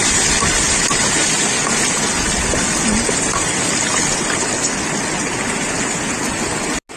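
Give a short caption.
Chicken wings frying in a pan of hot oil: a loud, steady sizzle with fine crackling.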